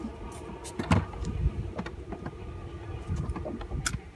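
Scattered knocks and clicks in a small boat as someone moves about by the seat, over a steady low hum. The loudest knock comes about a second in.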